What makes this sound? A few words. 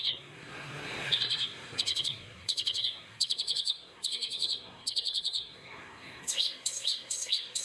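shrike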